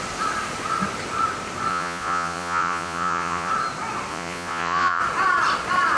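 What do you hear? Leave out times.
Crows cawing.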